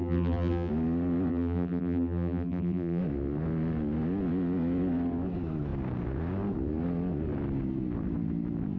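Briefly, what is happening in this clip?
2019 Yamaha YZ250F single-cylinder four-stroke motocross engine, heard from on the bike, revving up and dropping back again and again as the throttle is opened and closed through the track's corners and jumps.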